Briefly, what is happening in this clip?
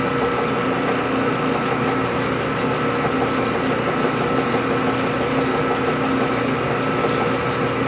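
A few handling clicks.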